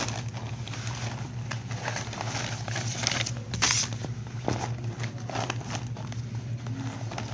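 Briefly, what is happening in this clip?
Rustling and scraping of clothing and hands handling a phone close to its microphone, with scattered clicks over a steady low hum.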